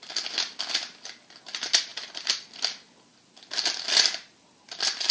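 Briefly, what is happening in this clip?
MoYu RS3 M 2020 3x3 speedcube being turned fast: rapid plastic clicking of layer turns.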